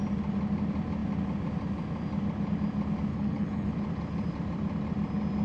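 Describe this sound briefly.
Inside the cabin of a 2011 NABI 416.15 (40-SFW) transit bus, its Cummins ISL9 inline-six diesel runs steadily.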